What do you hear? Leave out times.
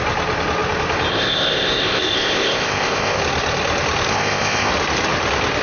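Farm tractor's engine running steadily as it drives through tall weeds.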